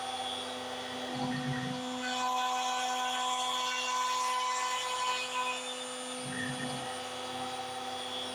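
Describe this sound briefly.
Stepcraft M1000 CNC router's 1 kW milling spindle running at a steady pitch while a facing bit cuts across the top of a wooden board.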